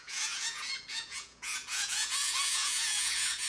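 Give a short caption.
Fledgling birds giving loud, harsh begging calls almost without a break, with only a few brief pauses. They are begging to be fed.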